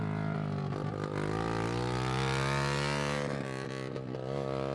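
A vehicle engine revving under load, its pitch climbing for a couple of seconds and then dropping back.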